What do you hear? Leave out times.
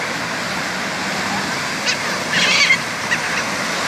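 Steady surf washing on the beach.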